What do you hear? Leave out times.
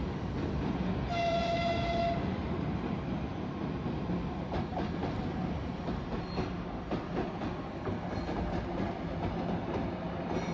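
2TE116 two-section diesel locomotive running light: a steady diesel engine drone with wheels clicking over rail joints.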